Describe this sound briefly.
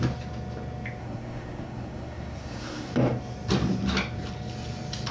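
Foam model airplane being handled and turned over on a workbench: light rubs and knocks of the foam airframe.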